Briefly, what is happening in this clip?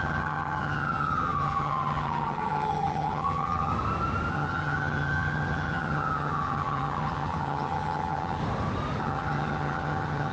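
Faraway emergency-vehicle siren wailing.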